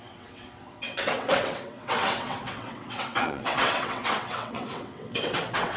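Irregular metallic clanking and clattering in uneven bunches, starting about half a second in, from metal parts or tools being handled on the auxiliary engine.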